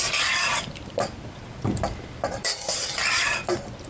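A slotted spoon scraping along the inside of a stainless steel mixing bowl while scooping syrupy peach quarters, in two scrapes about two and a half seconds apart, with several sharp clicks and knocks of the utensil against the metal bowl and canning funnel between them.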